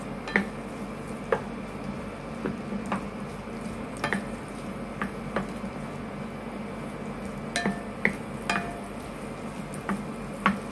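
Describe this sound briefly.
Wooden spatula clacking and scraping against a nonstick frying pan as ginger strips are dropped into melting butter and stirred. Scattered sharp knocks.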